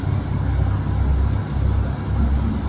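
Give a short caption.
Irish Rail 29000 Class diesel multiple unit moving slowly along the platform.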